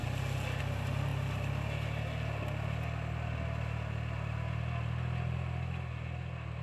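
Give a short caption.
Kubota L4018 tractor's four-cylinder diesel engine running under load while pulling a disc plough through grass and soil, with occasional short knocks and clanks.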